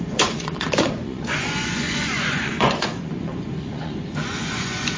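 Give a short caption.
Kitchen prep sounds: scattered clinks and taps of utensils and seasoning containers around a glass measuring cup of beaten eggs, over a steady low hum.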